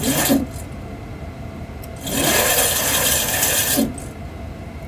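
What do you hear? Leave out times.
Boeing 737 nose-gear wheels, just retracted, rubbing against the snubber in the nose wheel bay, which slows their spin.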